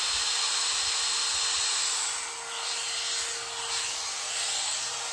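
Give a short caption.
One-step hot air brush hair dryer blowing, a steady rush of air over a steady motor whine. The rush dips and swells as the bristle brush head is worked through hair.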